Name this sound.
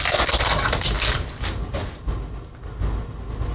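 card pack wrapper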